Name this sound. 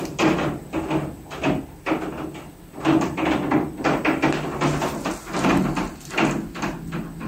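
knocking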